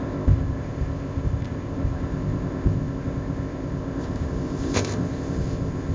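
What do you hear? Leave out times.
A car driving along a road, heard from inside the cabin: a steady low rumble of tyre, road and engine noise.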